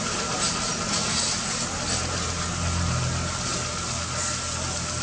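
Water spray hissing from a hand-held spray wand misting an engine bay. Underneath runs the steady hum of the machine feeding it, a little louder about halfway through.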